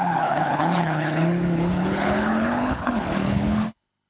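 Audi Quattro rally car's turbocharged five-cylinder engine pulling hard through a hairpin, its note dipping slightly about a second in and climbing again, over tyre noise on the tarmac. The sound cuts off suddenly just before the end.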